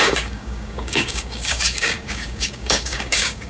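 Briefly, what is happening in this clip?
A deck of oracle cards being shuffled and handled to draw a card: a run of short, irregular papery rustles and slides.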